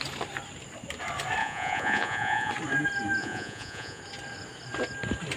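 A rooster crowing once: one long call that starts about a second in and trails off slightly falling before the end, with scattered footsteps and small knocks around it.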